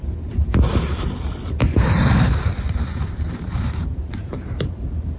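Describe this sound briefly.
Embroidery thread being drawn through fabric stretched in a hoop.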